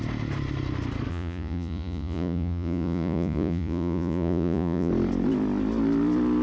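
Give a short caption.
Yamaha motocross bike's engine heard from on board, held high in the revs with the pitch wavering.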